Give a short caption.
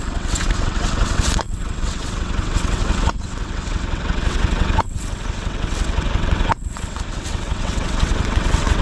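Sledgehammer striking stone boulders to split them.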